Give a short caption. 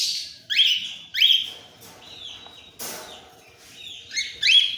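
A flock of cockatiels chirping and calling.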